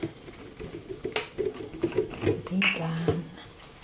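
A faint voice murmuring, with a few light clicks and knocks about one and a half and three seconds in.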